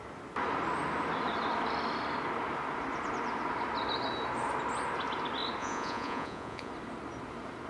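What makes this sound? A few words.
songbird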